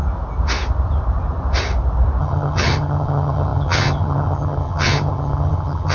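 Kapalbhati breathing: short, forceful exhalations through the nose, one about every second, seven in all. A steady low rumble runs underneath.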